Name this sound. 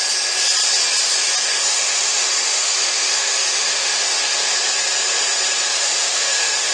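miter saw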